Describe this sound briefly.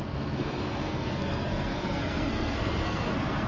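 Diesel logging trucks passing one after another on the road, their engines running under tyre noise and passing car traffic.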